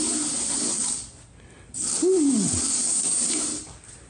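HO slot car running on a routed MDF track with wire rails: its small electric motor gives a high, hissing buzz that cuts out about a second in, starts again half a second later and dies away near the end. A short falling tone is heard soon after it restarts.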